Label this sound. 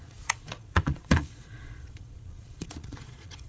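clothes iron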